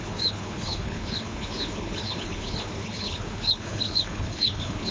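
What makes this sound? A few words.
chick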